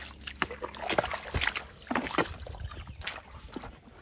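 Wet tidal mud squelching and shallow water sloshing as hands dig into the mud and bare feet shift in it. The sound is a run of irregular short wet clicks and splashes.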